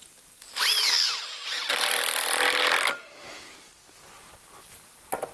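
Cordless drill driving screws into wood: a short burst about a second in with a whine that falls in pitch, then a steadier run of about a second.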